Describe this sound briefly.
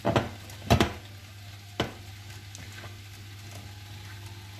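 Sliced peppers, mushrooms, onions and spinach sizzling in oil in a frying pan, a steady hiss.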